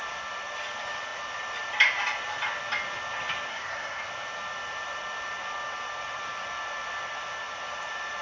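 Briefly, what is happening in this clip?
Stick (arc) welding on a steel barrel.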